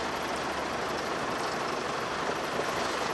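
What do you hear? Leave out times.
A TAF articulated forestry skidder's 160 hp MAN diesel engine working while it drags a hitched load of logs.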